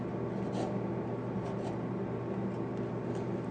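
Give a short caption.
A hand-held carving blade shaving and scraping a white cedar decoy body in short, irregular strokes.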